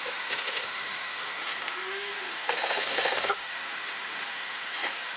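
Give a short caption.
Handheld gas cartridge torch hissing steadily as it heats old underseal on a car's underbody, with a scraper rasping and knocking at the softened underseal in short, irregular strokes.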